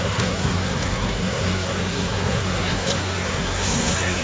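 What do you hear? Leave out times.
A burning wood-frame house crackling and popping over a steady rushing noise, with the steady low drone of a fire engine's pump running underneath.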